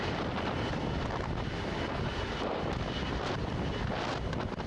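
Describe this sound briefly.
Strong wind buffeting the microphone, over the steady low run of a China Southern Airbus A330's jet engines as it taxis on the runway.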